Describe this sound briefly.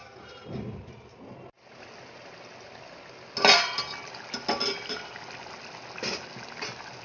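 A steel spoon stirring prawn curry in a metal pot, clinking and scraping against the pot's sides at irregular moments.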